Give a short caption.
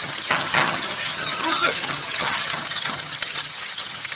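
Small-sided street football on artificial turf: scattered players' shouts and a few sharp ball kicks over a steady outdoor hiss.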